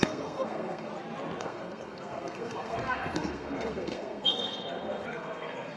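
Spectators talking in a sports hall, with a ball kicked hard on the court just after the start, then a referee's whistle blown once, briefly, a little past halfway through, as a player goes down.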